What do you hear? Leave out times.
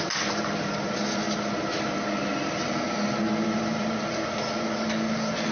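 Small metal clicks and taps from hand-fitting a screw and a tiny titanium spacer into a knife handle with a screwdriver.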